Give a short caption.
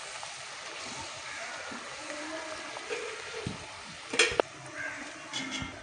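Potato fries deep-frying in hot oil in a wok over a wood fire.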